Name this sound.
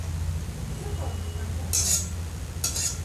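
spatula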